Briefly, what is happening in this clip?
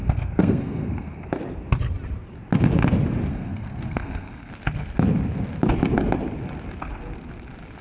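Fireworks display: aerial shells and rising comets going off in quick succession, a dense, uneven run of bangs.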